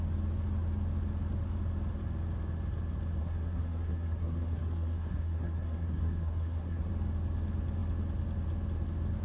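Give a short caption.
Light aircraft's piston engine and propeller running steadily with an even drone, heard from inside the cockpit.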